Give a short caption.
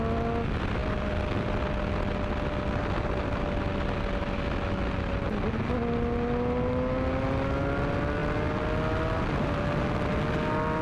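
Suzuki GSX-R600 inline-four motorcycle engine pulling through the gears while riding.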